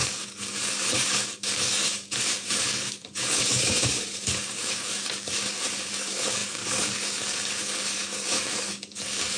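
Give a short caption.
Kitchen handling noise: dishes and utensils clattering, with scraping and rustling and scattered knocks, over a steady low hum.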